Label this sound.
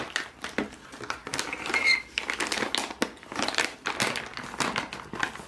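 snack bag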